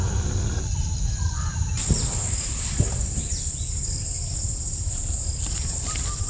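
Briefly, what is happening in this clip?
Birds calling and chirping at scattered moments over a steady high insect drone and a low background rumble.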